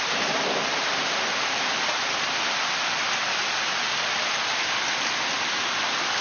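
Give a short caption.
Hailstorm: hail and rain pelting the ground, plants and yard in a loud, steady, even hiss.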